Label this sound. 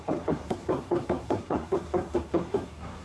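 knife chopping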